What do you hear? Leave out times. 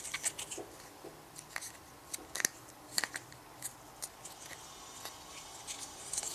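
Hands handling a plastic Play-Doh tub and a plastic mould: scattered small plastic clicks and taps.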